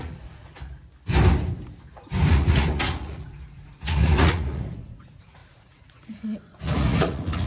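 A fuel tank being pulled out from under a car, scraping and dragging across the ground in four separate tugs.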